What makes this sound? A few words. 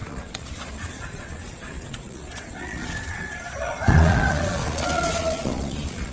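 rooster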